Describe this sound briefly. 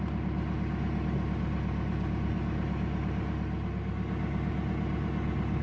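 Narrowboat's diesel engine running steadily under way.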